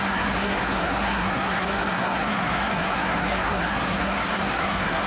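Steady cabin noise in a Fokker 100 airliner in flight: the rear-mounted Rolls-Royce Tay turbofans and rushing air, with a constant low hum.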